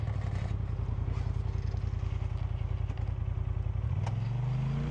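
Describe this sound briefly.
Polaris RZR Turbo side-by-side's turbocharged engine running at low, steady throttle while driving a dirt trail.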